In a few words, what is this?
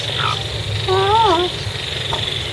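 chicken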